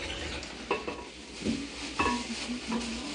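Ground meat sizzling in a hot pan while it is stirred, with a spoon scraping and clinking against the pan three times.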